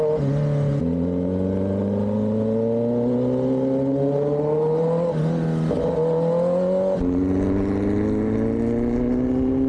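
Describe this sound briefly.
Kawasaki ZX-10R's inline-four engine with a free-flow exhaust pulling through the gears.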